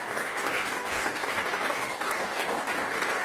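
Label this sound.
audience applause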